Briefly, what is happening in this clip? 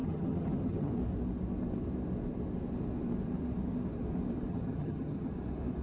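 Airliner cabin noise during the landing rollout.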